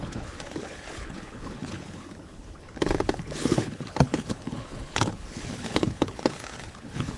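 Scattered knocks and clicks of gear being handled in a small boat, with a denser stretch of rustling and knocking about two and a half seconds in.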